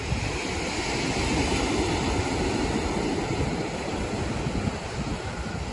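Waves breaking and washing up the beach in a steady rush of surf, with wind buffeting the microphone.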